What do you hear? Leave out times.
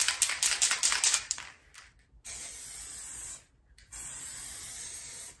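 Aerosol can of hydro-dip activator shaken hard.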